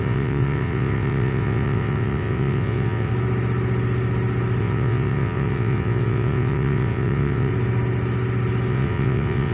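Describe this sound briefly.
Marine diesel engine running at a steady speed, its deep, even note holding the same pitch throughout.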